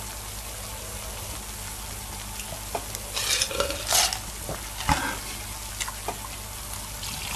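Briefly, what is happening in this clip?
Food sizzling steadily on an electric griddle.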